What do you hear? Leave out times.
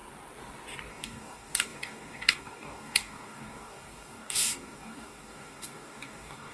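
Small precision screwdriver tightening screws into a hard-disk tray: faint scattered clicks and brief scratchy scrapes of the bit on the screw heads at irregular intervals.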